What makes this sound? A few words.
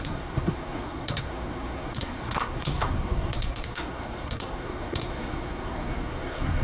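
computer keyboard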